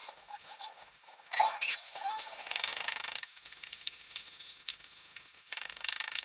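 Paper towel and a thin plastic food-prep glove rustling and crinkling as raw beef short ribs are patted dry on a wooden cutting board, with two sharp crackles a little after one and a half seconds in and more rustling near the end.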